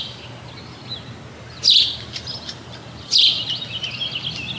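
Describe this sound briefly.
Small songbird chirping.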